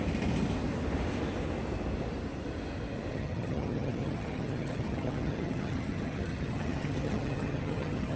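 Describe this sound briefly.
Freight train of autorack cars passing at speed through a grade crossing.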